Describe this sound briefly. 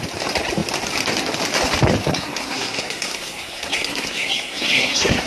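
Domestic pigeons flapping their wings in repeated flurries as they take off from the loft.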